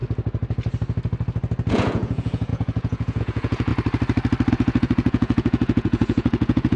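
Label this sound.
ATV engine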